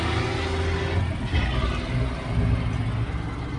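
Deep rumble of a big-rig diesel semi truck's engine under power on the drag strip. It is steady for about a second, then breaks up and slowly fades.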